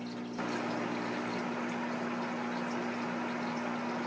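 Aquarium sponge filter bubbling over a steady hum, with the bubbling noise stepping up louder about half a second in.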